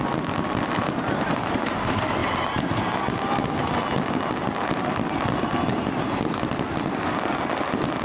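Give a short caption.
Fireworks display.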